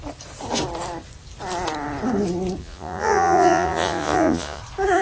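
Young puppies whining and crying: a few drawn-out, wavering whines, the longest about a second and a half in the middle.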